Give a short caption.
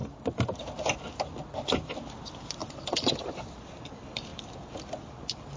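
Plastic wiring-harness connectors being unclipped and handled at the back of a car head unit: scattered light clicks and rattles.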